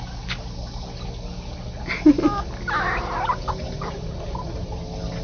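Seven-week-old boxer puppy making a few short squeaky whimpers and yips while being held, the sharpest just over two seconds in.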